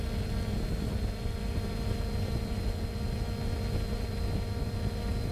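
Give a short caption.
Quadcopter drone's electric motors and propellers, heard from its onboard camera: a steady multi-tone whine over a low rushing noise.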